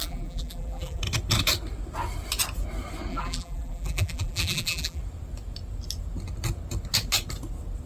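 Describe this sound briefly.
A small hand file scraping short, irregular strokes across the bare metal frame of a slipjoint knife, with scratchy clicks as it cuts grooves to roughen the surface for epoxy. A steady low hum runs underneath.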